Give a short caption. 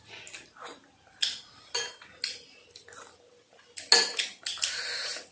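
Metal spoons clinking and scraping faintly on ceramic plates as sugar syrup is spooned up, with soft sipping and mouth sounds.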